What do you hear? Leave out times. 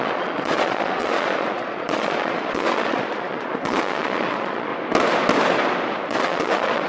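Fireworks display.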